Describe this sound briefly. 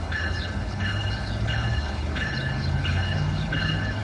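CSX diesel freight locomotive rumbling slowly past.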